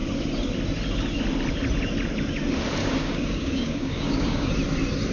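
Outdoor ambience: a steady low wind rumble on the microphone with faint distant birds chirping, and a brief run of quick clicks a little over two seconds in.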